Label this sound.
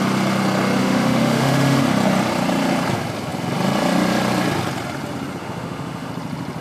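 ATV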